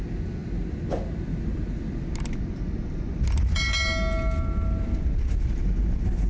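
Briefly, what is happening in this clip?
Jet airliner cabin noise on final approach: a steady low rumble of engines and airflow.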